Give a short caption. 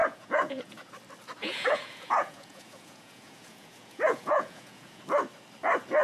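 English springer spaniel barking at cattle.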